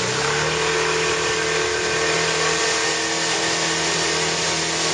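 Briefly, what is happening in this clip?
Outboard motor of a small boat running steadily under way.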